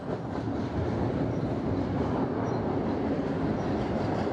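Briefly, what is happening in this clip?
Double-stack intermodal freight train of well cars rolling past at close range: a steady, loud rumble and rattle of steel wheels on the rails, with now and then a faint high squeal.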